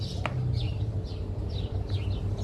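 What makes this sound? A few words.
bird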